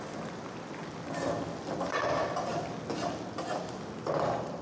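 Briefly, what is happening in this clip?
Sliced onions and ginger-garlic paste sizzling in hot oil, frying off the paste's raw taste.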